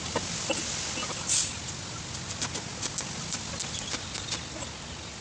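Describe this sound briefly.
Welding arc on a titanium motorcycle exhaust header pipe.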